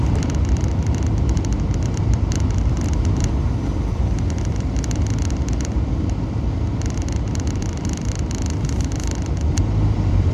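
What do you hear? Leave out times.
Car engine and tyre rumble heard from inside the cabin while driving on a snowy street.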